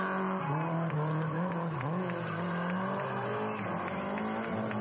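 Rally car's engine running hard under throttle, its revs dipping and rising several times as it slides sideways through a corner, with tyre squeal.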